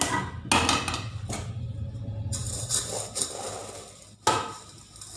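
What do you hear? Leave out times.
Steel ladle and bowl clinking and scraping against an aluminium cooking pot while dry vermicelli is tipped into boiling milk and stirred.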